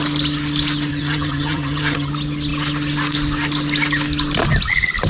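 Electric trolling motor humming steadily as the boat creeps forward, cutting off suddenly about four and a half seconds in, with small drips and laps of water against the hull.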